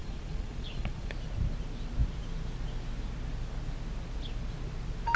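Two faint clicks of a Samsung Galaxy Gear smartwatch's power button pressed twice. Near the end comes the watch's S Voice prompt tone, a short beep stepping up to a higher one, signalling that it is listening for a command.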